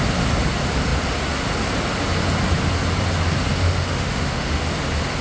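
Heavy rain pouring down steadily onto wet pavement, with a low rumble underneath that swells about halfway through.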